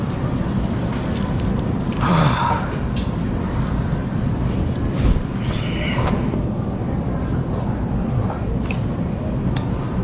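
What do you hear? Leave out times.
Shopping cart rolling across a smooth store floor: a steady low rumble with occasional rattles and clicks, under a background of store ambience with brief snatches of distant voices.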